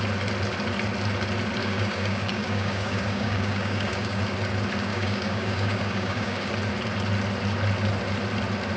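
A steady low mechanical hum, like a small motor running, over the faint bubbling of a tomato-sauce stew simmering in a wok on a gas hob.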